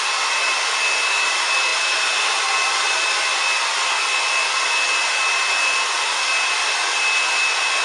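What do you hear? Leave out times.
Handheld hair dryer blowing steadily, a constant rush of air with a thin high whine running through it.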